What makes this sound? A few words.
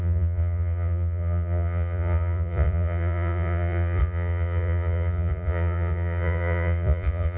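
car engine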